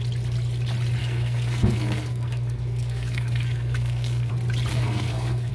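Tap water running over tomatoes in a bowl in a sink as they are rinsed by hand, over a steady low hum. A single knock sounds just under two seconds in.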